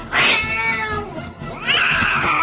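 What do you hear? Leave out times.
Cat yowling in three drawn-out, wavering calls.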